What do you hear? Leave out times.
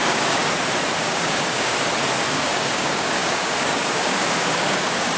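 River water rushing over rocks in a shallow rocky rapid: a loud, steady rush.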